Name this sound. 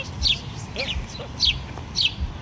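bird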